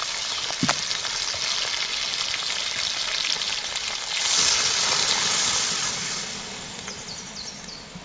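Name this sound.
frying food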